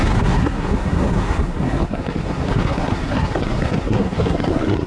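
Cab noise of a woodgas-fuelled pickup truck with a 318 V8 under way: engine and road noise with wind buffeting the microphone. It gets somewhat quieter about half a second in.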